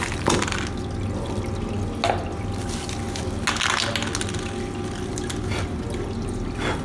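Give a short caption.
An aerosol spray can of fluorescent paint spraying in bursts: a few short ones.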